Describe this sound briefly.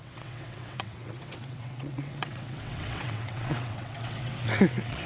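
Scattered clicks and knocks from hands working at the front body panel and wheel of an EZGO golf cart, over a steady low hum.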